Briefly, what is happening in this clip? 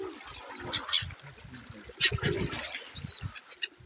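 A flock of gulls calling in short high cries over the feeding, with pigeons cooing in low repeated notes close by.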